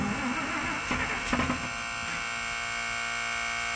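Starter cranking the 5-ton military 6x6 truck's engine for about two seconds without it catching, over a steady electrical buzzing tone that continues after the cranking stops. The engine is not firing, which the owners put down to a fuel delivery problem.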